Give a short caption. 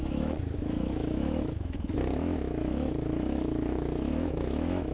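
Yamaha Raptor 700R ATV's single-cylinder four-stroke engine running under way, its pitch rising and falling with the throttle, with a few brief dips where the throttle is let off.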